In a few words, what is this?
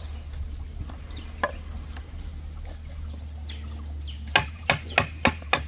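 tool strikes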